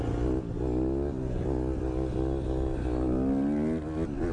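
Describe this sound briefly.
Dirt bike engine revving up and down again and again, its pitch rising and falling with the throttle.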